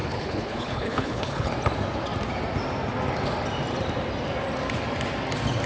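Basketball game sounds: a ball bouncing on the court, with short sharp knocks now and then, over a steady din of voices.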